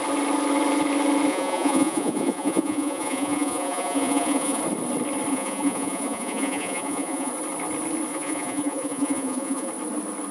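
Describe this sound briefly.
Vintage Crompton 7.5 hp electric motor running unloaded off a variable frequency drive: a steady hum with a thin high whine, and a bearing complaining slightly, which the owner calls its only problem.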